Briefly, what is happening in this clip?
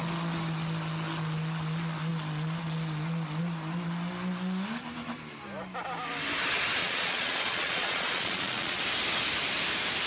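Diesel pickup trucks pulling a weight-transfer sled at full throttle, each engine holding a steady high-rpm note, with people's voices over the first truck.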